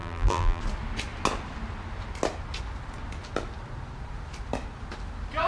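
Pickleball rally: sharp pops of composite paddles striking the plastic ball, about one a second, with fainter ticks between and a low rumble underneath.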